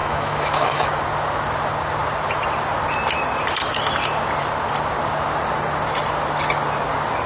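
A survival knife blade works wood on a board: a few short, sharp scrapes and taps, the loudest about half a second in and a cluster around three and a half seconds in, over a steady quiet hiss.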